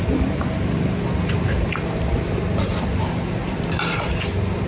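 A person chewing food, with a few sharp clicks of a metal spoon against a plate, several of them in quick succession about four seconds in. A steady low hum runs underneath.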